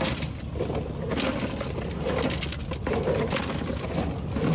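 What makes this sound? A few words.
corn cobs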